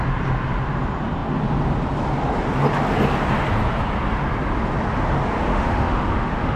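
Steady road traffic noise: a continuous rumble and hiss with no single event standing out.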